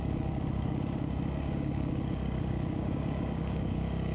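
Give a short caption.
Dirt bike engine running steadily under way, heard up close from the rider's seat, with its pitch and loudness holding nearly constant at a cruising speed.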